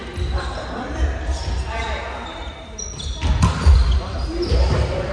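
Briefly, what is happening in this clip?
A volleyball being struck by players' arms and hands and bouncing on a wooden gym floor, sharp thuds at irregular moments, echoing around a large hall. Players shout and call out between the hits.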